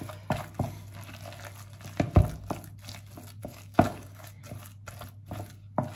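Wooden spatula stirring thick raw fish paste in a bowl, giving irregular knocks and scrapes against the bowl about once or twice a second.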